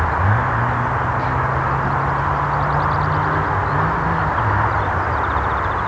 Contención Island Day 53 outer southwest - Walking to the sounds of Contención Island Day 53 Friday February 26th
The Drive Moor Place woodlands Oaklands Avenue Oaklands Grandstand Road Town Moor
A skylark murmers
reluctant to sing
in February sunshine
Flows of people
crisscross the moor
Jackdaw and common gull stand
as crows lumber into the wind
England, United Kingdom